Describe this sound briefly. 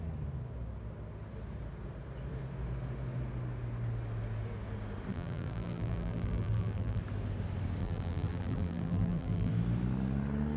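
Motorcycle engines running; one climbs in pitch as it accelerates.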